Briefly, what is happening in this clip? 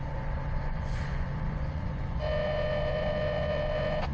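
Freight train led by Canadian Pacific diesel locomotives approaching, engines rumbling steadily, while the lead locomotive's multi-note air horn blows long, long, short, long: the grade-crossing signal.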